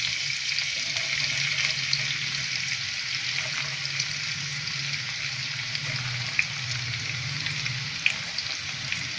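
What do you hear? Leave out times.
Chopped small onions sizzling steadily in hot oil in a pan as they are stirred.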